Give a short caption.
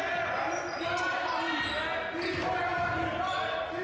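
A basketball dribbling and bouncing on a hardwood gym floor during a game, the strikes ringing in a large hall. Players and spectators call out throughout.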